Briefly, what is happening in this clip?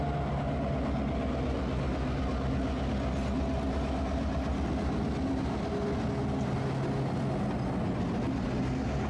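Diesel road-switcher locomotive of a freight train running with a steady low throb as it moves with its cars.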